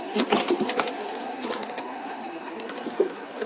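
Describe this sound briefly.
Bucket truck's engine and hydraulic boom running with a steady hum as the aerial bucket is raised, with several sharp knocks and rattles.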